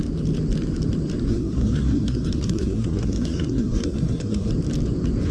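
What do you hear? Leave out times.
Small spinning reel being cranked during a twitching lure retrieve: a run of light, irregular ticks over a steady low rumble.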